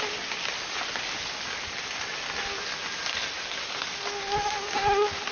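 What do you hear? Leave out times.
Forest insect hum with scattered soft knocks of a wooden stick digging into loose soil.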